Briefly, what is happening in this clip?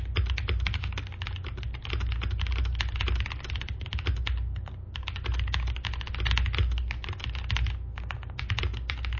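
Fast typing on a KBDfans KBD67 Lite R2 mechanical keyboard with lubed (Krytox 205g0) Durock POM linear switches and doubleshot ABS keycaps: a dense, even patter of keystrokes broken by brief pauses.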